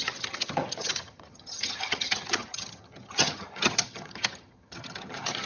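The plastic bulbs of a Christmas light string clicking and clattering against each other and the scanner glass as they are handled and pressed down, in several bursts of rapid clicks.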